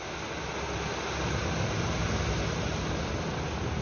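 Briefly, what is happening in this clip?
A vehicle driving through deep floodwater.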